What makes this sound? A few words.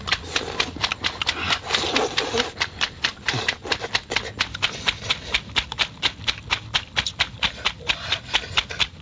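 knocking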